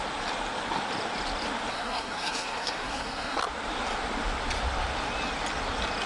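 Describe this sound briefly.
Steady rush of a shallow river flowing over stones.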